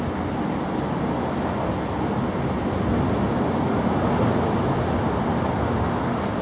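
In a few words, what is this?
traffic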